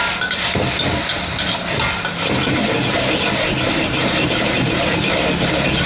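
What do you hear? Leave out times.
Food sizzling in a hot wok.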